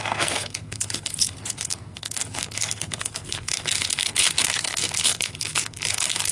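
Foil trading-card pack being torn open and crinkled by hand, a dense crackling that grows busier and louder in the second half.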